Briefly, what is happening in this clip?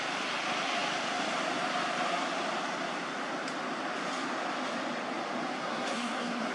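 Steady outdoor background noise.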